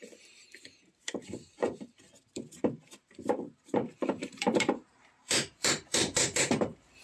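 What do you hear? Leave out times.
Irregular metal knocks, clacks and scrapes as the stator of an Elmot 12 V alternator is worked loose and lifted out of its aluminium housing by hand.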